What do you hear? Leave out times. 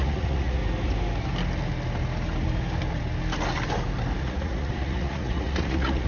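Off-road truck's engine running with a steady low drone, heard from inside the cab as it drives slowly along a rough forest track.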